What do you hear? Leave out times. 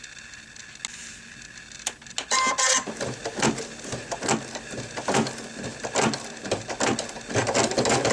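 Brother NV2600 computerized embroidery machine stitching a design.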